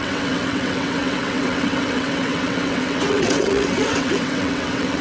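Steady low hum in a quiet room, with one sharp click about three and a half seconds in and a few faint short chirp-like tones just after it; the hum cuts off near the end.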